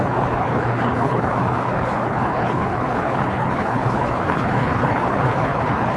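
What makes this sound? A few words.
diesel locomotive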